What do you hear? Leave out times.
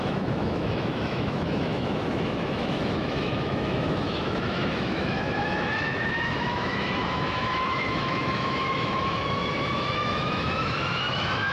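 Airbus A320's IAE V2500-A1 turbofans spooling up to takeoff thrust.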